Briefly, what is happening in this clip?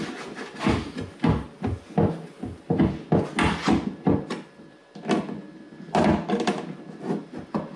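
Irregular plastic knocks and clicks of a Ford Focus ST's tail light housing being worked and pulled loose from its retaining clip by hand.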